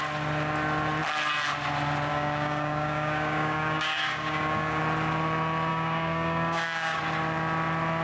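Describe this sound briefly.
Tractor engine driving a PTO-powered farm waste pulverizer at speed, a steady pitched hum with loud crackling bursts as dry palm fronds are fed in and shredded.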